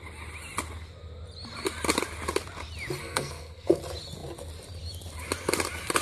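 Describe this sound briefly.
Dry leaves crackling and rustling in short bursts, about four clusters, as a remote-control ball rolls and dogs move over them.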